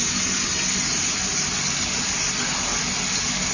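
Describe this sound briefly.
Steady rush of water from a manual bidet attachment's nozzle spraying into the toilet bowl, the flow fed through a mini tankless electric water heater.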